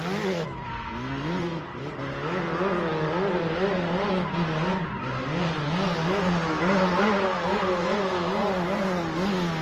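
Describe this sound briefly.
Drift car on track: the engine revs rise and fall again and again as it slides, with tires squealing throughout.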